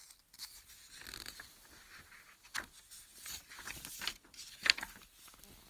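Paper pages of a book being flipped by hand: soft rustling broken by a few crisp crackles, the loudest about five seconds in.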